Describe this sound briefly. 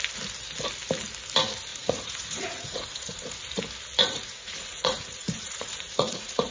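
Minced garlic sizzling in hot oil in a metal wok.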